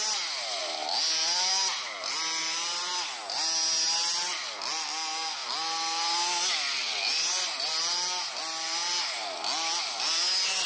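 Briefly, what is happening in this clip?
HPI Baja RC car's 28.5cc two-stroke petrol engine running hard, its pitch rising and falling again and again as the throttle is opened and closed.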